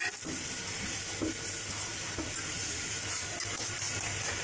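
A bun toasting in a little oil on a flat pan with a light sizzle, while a slotted metal spatula scrapes and taps against the pan several times, a few of them close together near the end.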